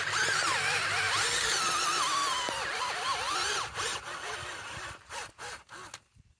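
Cordless drill boring a planting hole through landscape fabric into garden soil, its whine rising and falling as the bit churns the dirt. It eases off about three and a half seconds in and stops after about six.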